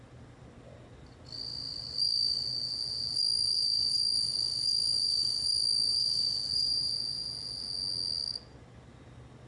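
Japanese bell cricket (suzumushi) singing: a high, ringing trill that starts about a second in, runs for about seven seconds with a slight regular pulsing, and stops suddenly near the end. The sound comes from males raising and rubbing their wings.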